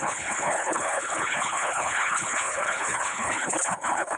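Water flowing through a small ditch: a steady, quiet rush of running water.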